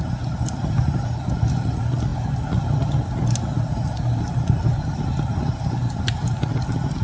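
Wood fire burning in a fireplace: a steady low rumble of flames with scattered sharp crackles and pops at irregular moments.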